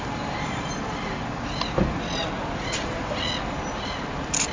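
Steady low rumble of bus engines and traffic across a bus station, with a bird giving a string of short calls through the middle and a few sharp clicks near the middle and end.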